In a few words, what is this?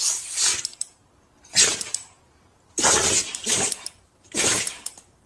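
dog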